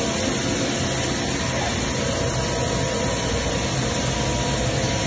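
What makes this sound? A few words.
machinery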